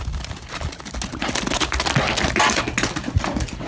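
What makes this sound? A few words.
donkey hooves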